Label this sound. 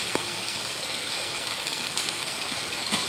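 ambience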